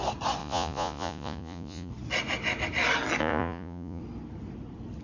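A kitchen knife sawing back and forth through a baked muffin on a wooden cutting board, in short rasping strokes about four or five a second. Near the end comes a denser scrape and a knock about three seconds in, as the blade goes through onto the board.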